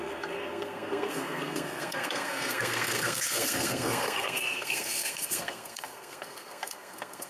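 Wind and road noise from a moving vehicle on a rider's camera microphone, with a few scattered clicks and a louder rush of noise about three seconds in, as a car crashes into a bus ahead.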